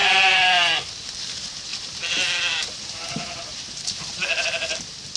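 Sheep in a flock bleating: a loud bleat about a second long at the start, then three more, the last short and quavering.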